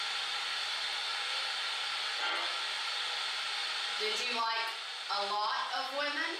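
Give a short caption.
A handheld spirit box sweeping through radio stations: a steady static hiss broken a few times by short snippets of broadcast voice or sound.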